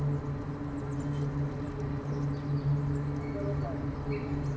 water tank vent 02, Istanbul
vent of an underground tank for the park water fountain
22 February 2010, 14:32